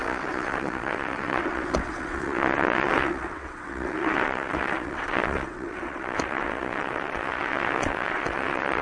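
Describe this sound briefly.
Wind rushing over the microphone of a camera on a moving bicycle, mixed with road and traffic noise, rising and falling in gusts; a few faint clicks.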